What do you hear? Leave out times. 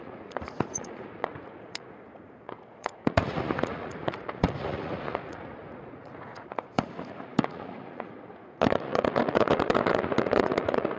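Fireworks display: aerial shells bursting in an irregular series of sharp bangs over a continuous rumble and crackle.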